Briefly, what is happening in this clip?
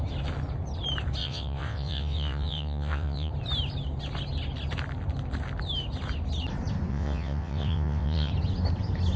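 Small songbirds chirping in the shrubs.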